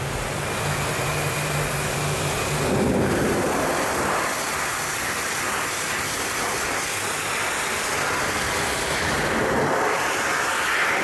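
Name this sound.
blow dryer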